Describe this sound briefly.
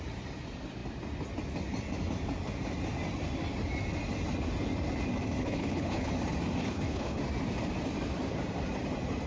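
A train rolling past at close range, its wheels clicking over the rail joints.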